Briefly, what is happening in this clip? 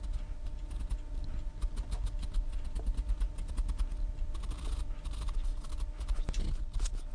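Graphite pencil scratching across drawing paper in sketching and shading strokes, denser in stretches of quick hatching, over a steady low rumble.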